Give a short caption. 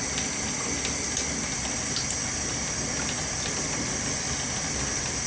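Thin stream of water running from a bathtub spout into the tub, a steady hiss, broken by a few short sharp splashes and ticks as a cat's paw bats at the stream.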